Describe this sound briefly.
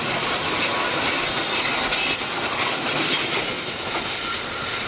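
Diesel-electric locomotive passing close.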